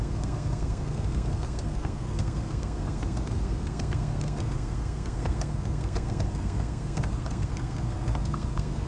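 Typing on a computer keyboard: slow, uneven key clicks as a short command is typed, over a steady low hum.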